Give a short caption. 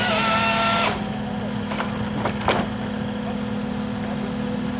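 PONSSE H6 harvester head working on an excavator, with the machine's engine and hydraulics running steadily throughout.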